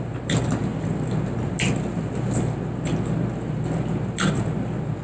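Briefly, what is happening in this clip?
Close-miked eating sounds of someone chewing chicken wings: scattered wet mouth smacks and clicks, irregularly spaced.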